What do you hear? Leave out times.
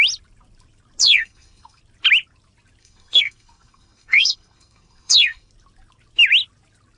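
Paroaria cardinal (galo-de-campina) singing.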